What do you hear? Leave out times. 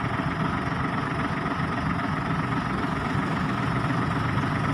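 Hino FG 235 Ti crane truck's diesel engine idling.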